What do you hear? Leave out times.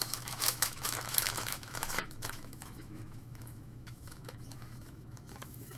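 A baseball card pack's wrapper crinkling and tearing as it is peeled open by hand.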